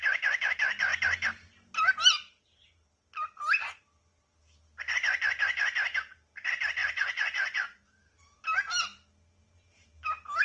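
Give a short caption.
Male cockatiel singing and calling for a mate.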